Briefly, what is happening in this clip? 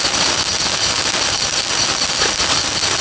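A 36-inch gold wire sparkler burning: a steady fizzing hiss dotted with many small crackles as it throws sparks.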